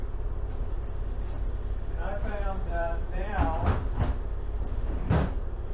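A refrigerator door shutting with a single sharp thump about five seconds in, with a couple of lighter knocks before it, over a steady low hum.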